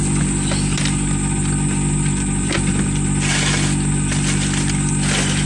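Steady low hum of the camper van's engine idling, with two sharp clicks of the phone being handled, about a second in and again near three seconds.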